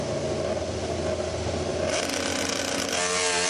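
Ducati MotoGP race bike's engine running steadily at low revs, then revving up and down with a rising and falling pitch from about three seconds in.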